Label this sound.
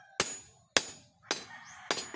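hammer on anvil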